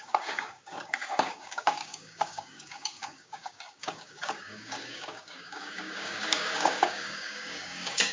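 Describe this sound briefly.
Irregular light clicks and clinks of a soldering iron and a computer motherboard being handled on a workbench.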